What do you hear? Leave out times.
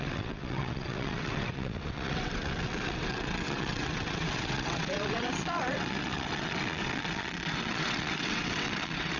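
A pack of Honda-powered quarter midget race cars running around the oval, a steady engine drone that carries on without a break.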